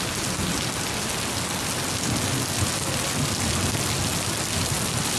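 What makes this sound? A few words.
rain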